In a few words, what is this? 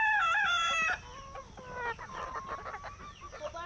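chicken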